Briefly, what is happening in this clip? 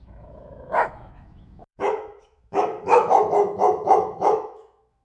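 Dog barking.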